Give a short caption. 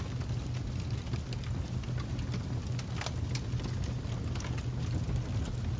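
Rain ambience used as a sleep background: a steady low rumble with a constant hiss and scattered, irregular drop taps.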